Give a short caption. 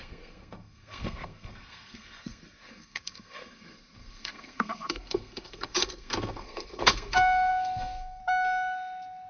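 Door clicks and thunks.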